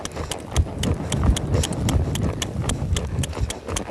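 Hoofbeats of a two-year-old filly loping in circles on a soft dirt arena: a steady run of low thuds with sharp ticks.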